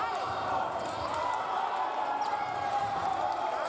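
Fencers' shoes thudding on the piste in irregular footwork steps, over a steady background of many voices echoing in a large sports hall.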